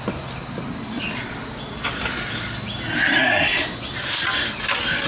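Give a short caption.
Steady high-pitched chirring of insects, crickets or cicadas.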